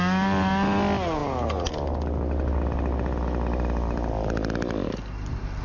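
Stihl top-handle chainsaw revved up hard for about a second, then dropping back toward idle, over a steady low engine drone.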